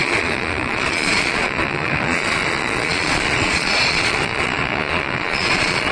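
Steady running noise of a New York City R160B subway car in motion, its wheels on the rails, heard from inside the car.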